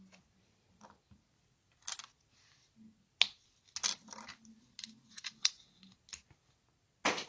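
Plastic LEGO bricks clicking and tapping as they are handled and pressed onto a model, a scatter of sharp irregular clicks with a louder cluster near the end.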